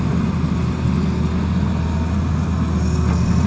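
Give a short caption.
Tata Hitachi Zaxis tracked excavator's diesel engine running steadily as the machine works.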